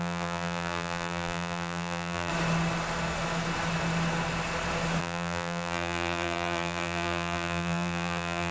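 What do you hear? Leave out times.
Steady machine hum from a running motor: an even low drone with a faint high whine over a background hiss.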